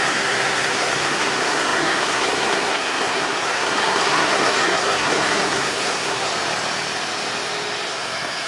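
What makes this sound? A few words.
airport ambience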